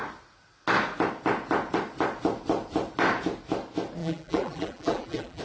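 Hand-cranked food mill (passaverdure) being turned over a pot of cooked greens: a few strokes, then from about a second and a half in a fast, even run of scraping knocks, about three or four a second. The mill is labouring with the fibrous greens.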